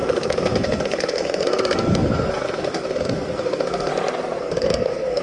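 Lambretta scooter's two-stroke single-cylinder engine running at low revs with a rapid, even firing beat, with a short low rumble about two seconds in.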